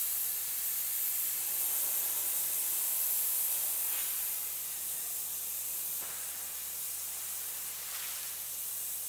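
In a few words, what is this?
borewell air blowout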